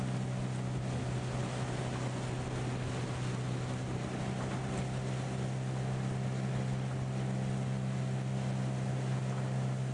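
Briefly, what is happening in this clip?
Outboard motor of a following coach's launch running at a steady cruising speed, with wind and water hiss.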